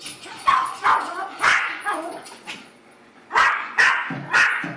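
Yorkshire terrier barking: sharp barks in two quick runs of three, a couple of seconds apart.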